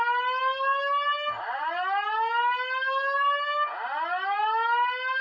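Building fire alarm sounding a repeating rising whoop tone: each sweep climbs in pitch for about two seconds, then drops back and starts again, about three times.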